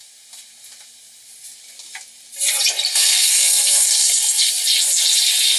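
Toilet flushing a bowl loaded with food scraps: a few faint clicks, then about two and a half seconds in a sudden loud rush of water starts and keeps going.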